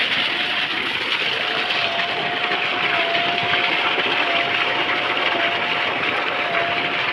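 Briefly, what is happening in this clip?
A 2 hp solar-powered 3x3-inch centrifugal pump running at full flow: water rushes steadily from its discharge pipe over the pump's motor noise.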